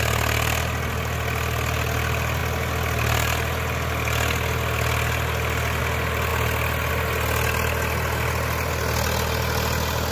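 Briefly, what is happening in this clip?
Swaraj 855 FE tractor's three-cylinder diesel engine running steadily under load in third gear, pulling a working super seeder whose rotor churns the straw and soil of a paddy field.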